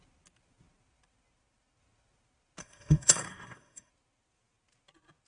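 Mostly quiet handling of a laptop LCD panel while its adhesive tape strip is pulled. A short crackle and rustle comes about three seconds in, and a few faint ticks follow.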